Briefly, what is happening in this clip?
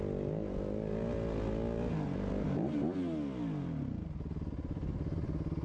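Yamaha WR250F dirt bike's 250 cc four-stroke single-cylinder engine under way.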